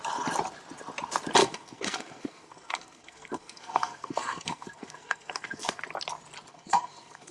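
Full-suspension electric mountain bike rolling over a rough dirt trail: the tyres and frame give irregular knocks and rattles as it goes over bumps.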